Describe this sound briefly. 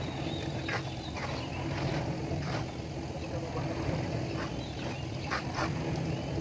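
An engine running steadily with a low hum, with scattered short knocks and scrapes over it.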